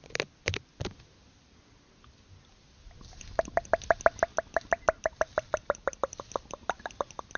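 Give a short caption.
Stickers handled, pressed on and peeled off a microphone right at the mic.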